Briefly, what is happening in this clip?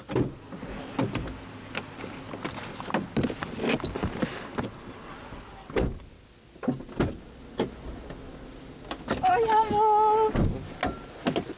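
Someone opening a car door and climbing into the passenger seat: clicks, knocks and rustling, a brief high-pitched voice.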